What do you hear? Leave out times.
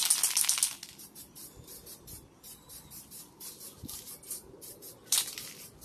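Aerosol spray paint can spraying in short hissing bursts.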